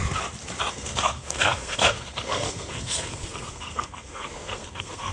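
Several boxer dogs playing together, making short, irregular dog noises one after another.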